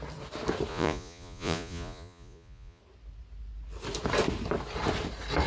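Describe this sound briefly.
Handling noise from an OM-14 gas mask kit: the canvas bag rustles, and its hose, filter canister and fittings knock and clatter against a wooden tabletop. The sounds come in irregular bursts.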